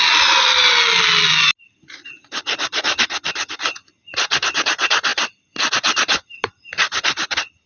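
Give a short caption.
A 100 mm, 540 W angle grinder starts up and runs at a steady whine while sanding wood, with a loud abrasive hiss.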